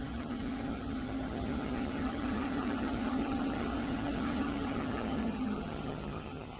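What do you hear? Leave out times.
Truck-mounted concrete boom pump's diesel engine running hard, a loud steady drone with a constant hum, while the pump is being primed with slurry from a ready-mix truck.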